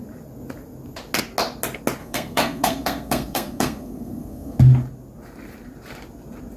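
Bare hands patting a ball of corn masa (tortilla dough) between the palms: about a dozen quick slaps, about five a second. About four and a half seconds in comes a single heavy thump, the loudest sound here.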